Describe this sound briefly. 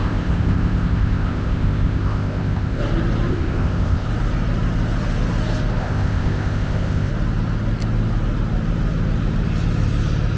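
A car's engine and road noise as a steady low drone.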